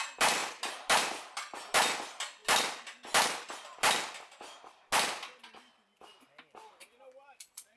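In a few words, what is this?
pistol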